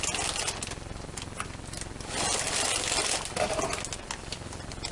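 Clear plastic bags of model-kit sprues crinkling as they are handled and shifted in a cardboard box, with light clicks of plastic parts. The crinkling is busiest a little past halfway.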